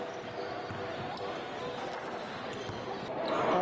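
Basketball gym ambience: voices chattering in a large hall with basketballs bouncing on the hardwood and scattered clicks. It grows louder near the end.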